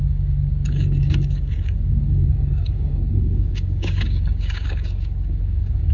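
Paper pages being leafed through by hand: soft rustles and flicks in short clusters, over a steady low hum.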